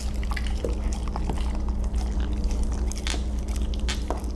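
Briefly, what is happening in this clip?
Siberian huskies chewing raw chicken drumsticks: irregular crunching and clicking of bone and meat between their teeth, over a steady low hum.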